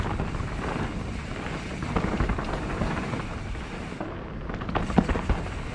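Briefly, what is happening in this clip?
2019 YT Capra mountain bike descending fast on singletrack, heard from a GoPro on the rider. Tyres roll over packed dirt, rocks and a stretch of wooden planking, with frequent rattling knocks from the bike and wind buffeting the microphone.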